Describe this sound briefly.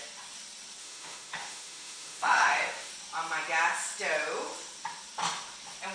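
Mushrooms sizzling in hot oil in a frying pan as they are stirred with a wooden spoon.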